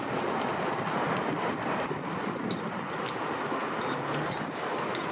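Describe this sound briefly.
Egg and bread sizzling on a flat-top griddle.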